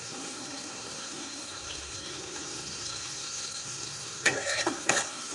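Sliced onions and tomatoes sizzling steadily in hot oil in a wok, with a quick cluster of sharp clatters of a utensil against the pan about four and a half seconds in.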